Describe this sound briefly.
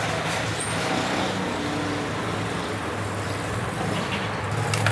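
Steady low background rumble.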